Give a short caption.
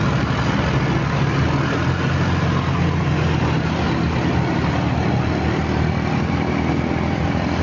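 Motorcycle riding through town traffic: steady engine and road noise.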